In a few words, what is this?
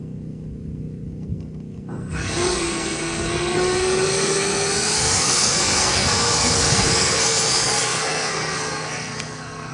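ducted fan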